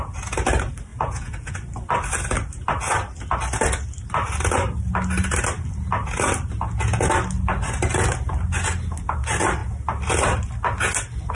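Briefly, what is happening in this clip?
Twca cam hook knife cutting shavings out of the bowl of a wooden spoon, each pull a short sharp slicing scrape.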